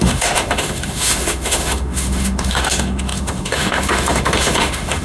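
Paper banknotes rustling and flicking in a run of short, irregular rustles as a stack of cash is handled and slid into a clear plastic pocket of a cash-envelope binder.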